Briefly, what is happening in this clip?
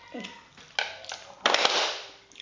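Close-up eating sounds during a seafood meal: a handful of sharp cracks and crunches.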